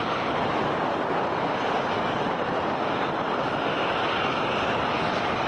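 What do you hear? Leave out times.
Airliner's engines running at high power as it departs, a steady dense noise.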